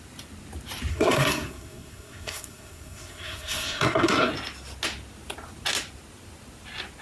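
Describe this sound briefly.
Hands handling fabric, a zipper and pins on a tabletop: scattered rustling with small clicks and taps.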